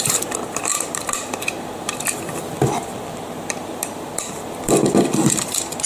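Small plastic clicks and scrapes as a toy train engine is handled and a screwdriver works a screw on its underside. About five and a half seconds in, the battery-powered toy engine's electric motor switches on and whirrs steadily with a low hum.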